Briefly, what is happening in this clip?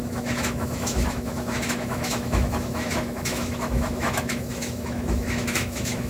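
Pencil rubbing dry-transfer lettering from its backing sheet onto a plastic O scale box car side.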